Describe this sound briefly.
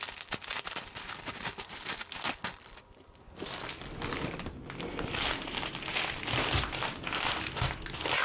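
Clear plastic packaging crinkling as a bundled strip of small bags of diamond-painting drills is handled and unrolled. It goes on unevenly.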